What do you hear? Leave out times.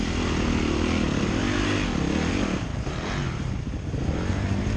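Off-road dirt bike engine revving up and dropping back over and over as the bike is worked up a rocky climb.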